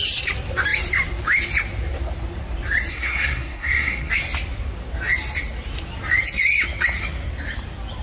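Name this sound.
birds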